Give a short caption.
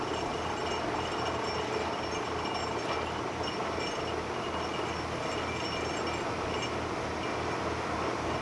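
Truck-mounted borewell drilling rig drilling: a loud, steady machine drone with a fast, even low pulsing.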